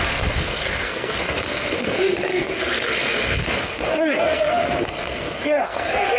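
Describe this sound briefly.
Ice hockey play heard from among the skaters: skate blades scraping and carving on the ice with a steady rush of noise, and a few sharp clacks of sticks and puck.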